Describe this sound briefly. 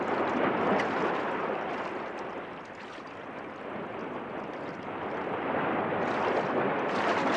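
Rough water rushing and breaking.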